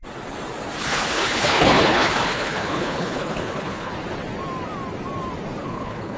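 Ocean surf washing steadily, with one wave swelling up about half a second in. From about three and a half seconds in, a run of short high chirps repeats a little more than once a second.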